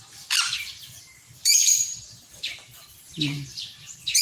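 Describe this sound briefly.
Sun conures giving short, high-pitched chirping calls, about six separate calls spread unevenly, each quick and falling in pitch.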